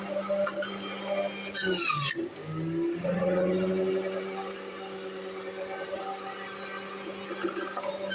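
Philips centrifugal juicer motor running steadily while juicing carrots. Its hum dips and wavers twice, about two seconds in and near the end, as carrots are pushed through the chute.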